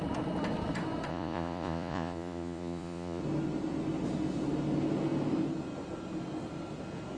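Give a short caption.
Automatic double-mold buckle machine for plywood boxes running: its punch dies stamp and press buckles, making rapid clattering and clicking over a steady machine hum.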